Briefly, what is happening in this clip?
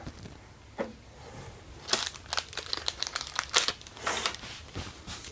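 Handling noise from a sheet of paper and the resin printer's build-plate mount being worked by hand.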